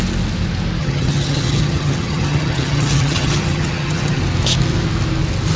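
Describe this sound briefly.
Steady low rumble of background noise, with a few faint light clicks.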